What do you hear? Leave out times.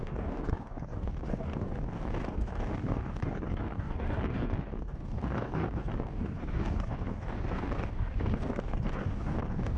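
Loud, steady wind buffeting the camera's microphone on a bicycle descending at speed.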